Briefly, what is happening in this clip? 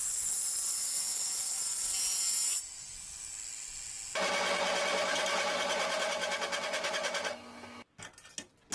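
Makita GA4033 angle grinder with a diamond cutter blade cutting a groove in a concrete paver, its motor whine steady under load.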